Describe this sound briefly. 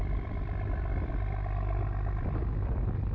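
Fishing boat's engine running steadily with a deep, even hum.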